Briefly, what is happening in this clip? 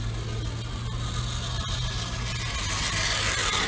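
Road traffic.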